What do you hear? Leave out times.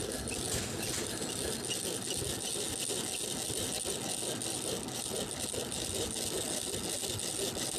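Geared hand drill being cranked, its gears rattling while the bit grinds into a brass idol's ear to pierce an earring hole.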